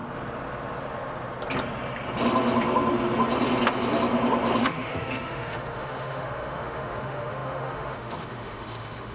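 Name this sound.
can sealer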